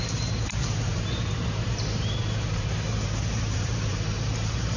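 Steady low mechanical hum, like a distant engine running, with a few short high chirps and one sharp click less than a second in.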